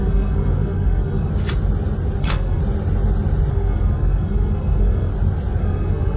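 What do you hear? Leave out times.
Steady low rumble of a container ship underway, its engine hum mixed with wind and rushing water on the phone's microphone.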